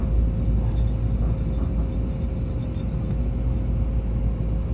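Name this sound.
machine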